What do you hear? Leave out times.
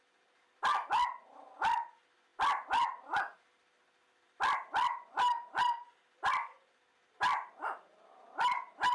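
A dog barking again and again, in quick runs of two to four sharp barks with short pauses between the runs.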